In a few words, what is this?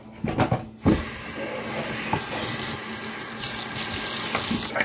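faucet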